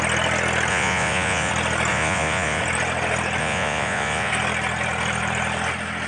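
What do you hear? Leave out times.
Small 4x4 tractor's engine running steadily as it pulls a rotavator between rows of tall sugarcane.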